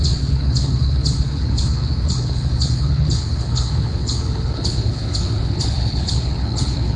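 Insects chirping in a steady rhythm, about two short high chirps a second over a constant high hum, with a low rumble underneath.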